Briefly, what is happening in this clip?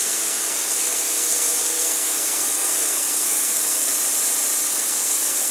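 Homemade bandsaw mill's 13 HP engine idling.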